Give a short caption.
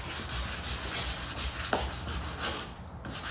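Hand-sanding with 220-grit sandpaper on a foam sanding block, rubbed back and forth along the steel window frame of a Toyota Land Cruiser 80 Series tailgate to scuff it for primer.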